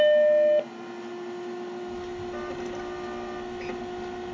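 Macintosh SE switched on: a click, then its startup beep, a single steady tone lasting under a second. After the beep a quieter steady hum from the running computer follows.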